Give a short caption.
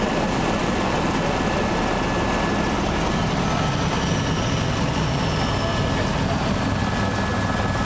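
Helicopter in flight heard from inside the cabin: a steady, loud rotor beat and engine drone with a few thin whining tones above it.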